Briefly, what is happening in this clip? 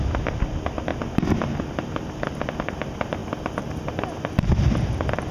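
Aerial fireworks shells bursting overhead.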